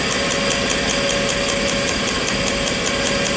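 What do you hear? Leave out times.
RION SG-07 sound spectrograph running as it prints.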